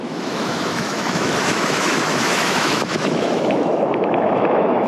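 Ocean surf washing over rocks at the water's edge, a steady rush of waves and foam.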